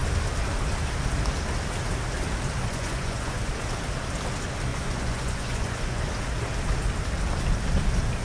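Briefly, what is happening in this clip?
Steady rain falling, an even dense hiss of drops hitting a surface.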